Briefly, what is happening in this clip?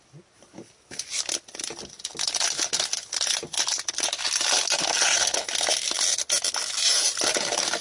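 Wrapper of an Upper Deck hockey card pack being torn open and crinkled.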